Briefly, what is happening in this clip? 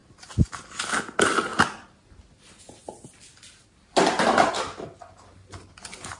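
Small plastic slime containers being handled and opened.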